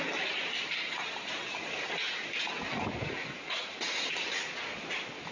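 Storm wind rushing hard, with frequent rattling and knocking clatter, and a gust buffeting the microphone with a low rumble about two and a half seconds in.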